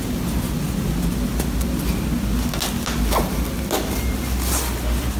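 Cotton fabric rustling softly as hands smooth and align layers of unbleached cotton lining, with a few light clicks about halfway through, over a low steady hum.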